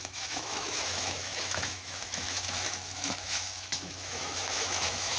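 Porcupines shuffling over dry leaf litter in a wire-mesh cage: a light rustling of leaves and quills with a few sharp clicks scattered through.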